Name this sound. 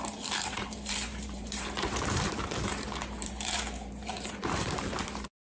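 chewing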